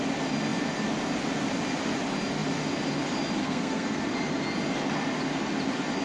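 Steady industrial drone of an induction melting furnace and its foundry plant running, with a faint high whine on top and no single event standing out.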